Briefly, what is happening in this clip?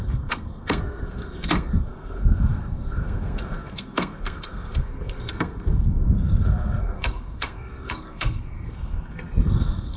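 Torque wrench clicking and ratcheting in short irregular runs as crash-bar bolts are torqued to 10 newton metres, over a low rumble.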